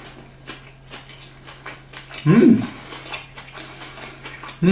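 A man chewing a bite of a soft vegetable roll, with faint mouth clicks, and humming twice with his mouth closed in approval: a short rising "mmm" about halfway and a longer wavering one near the end.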